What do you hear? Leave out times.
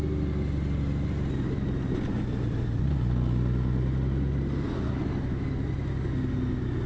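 Large motorcycle engine running under way, its low note stepping up and down several times as the throttle opens and closes.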